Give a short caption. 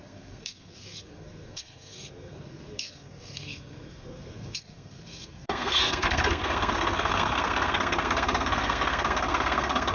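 A string of short hissing bursts.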